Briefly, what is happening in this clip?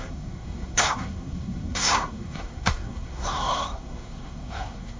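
A man breathing hard while recovering from strenuous exercise.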